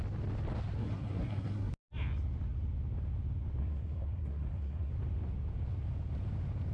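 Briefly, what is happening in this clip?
Motorcycle engine running steadily at cruising speed, with heavy wind noise buffeting the microphone.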